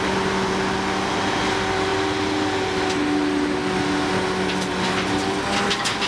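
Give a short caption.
Heavy diesel engines running with a steady hum.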